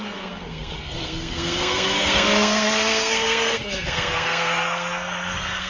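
Classic rally car's engine under hard acceleration: the note dips, then climbs through the revs to its loudest, drops abruptly about three and a half seconds in and climbs steadily again.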